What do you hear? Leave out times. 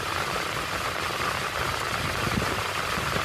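Steady rushing noise inside a car cabin, with a few faint clicks now and then.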